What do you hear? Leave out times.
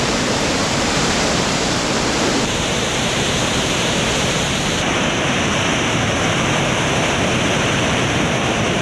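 Hurricane wind driving heavy rain.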